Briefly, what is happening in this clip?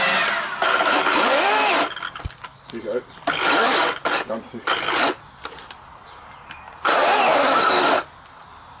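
A chainsaw cutting through a thick tree branch, its motor whine dipping and shifting in pitch as the chain bites. It stops and restarts several times between bursts of cutting.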